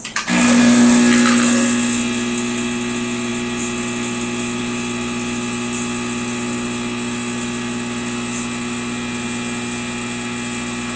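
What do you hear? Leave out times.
Rocket Giotto espresso machine's pump humming steadily while it pulls a shot.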